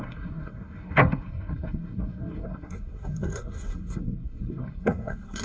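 A knife cutting bait on a boat's gunwale gives scattered knocks and scrapes, the sharpest about a second in, with a brief hiss near the end. Under it runs the steady low rumble of the boat at sea.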